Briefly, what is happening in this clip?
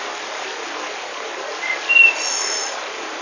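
Steady rush of a waterfall.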